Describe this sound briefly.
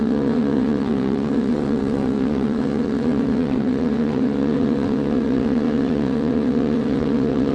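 Unlimited trophy truck engine at high revs passing on a dirt desert course, its pitch rising and bending as it goes by.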